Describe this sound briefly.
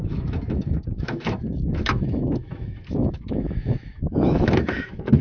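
Close handling noise.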